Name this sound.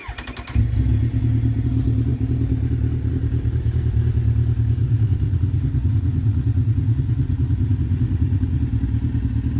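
motorcycle engine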